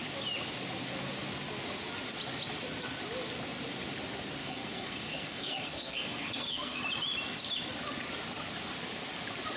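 Songbirds chirping and whistling in short, scattered phrases, busiest a little past halfway, over the steady faint trickle of a small forest brook.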